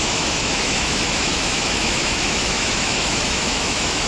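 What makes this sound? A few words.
river rapids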